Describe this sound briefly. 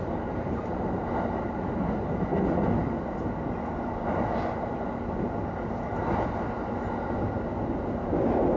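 Cabin noise inside a Japanese electric commuter train running between stations: a steady rumble of wheels and motors. A few louder swells of rattling come through the floor along the way.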